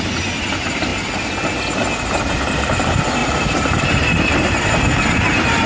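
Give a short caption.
Battery-powered ride-on toy jeep driving over brick paving.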